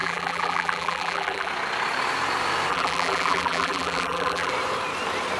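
Rear-loader garbage truck's diesel engine running steadily as the truck drives slowly forward.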